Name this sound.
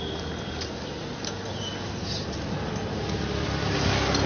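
vehicle engine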